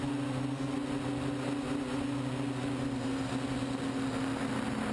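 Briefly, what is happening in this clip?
F450 quadcopter's four motors and propellers buzzing steadily, heard up close from the camera on the craft.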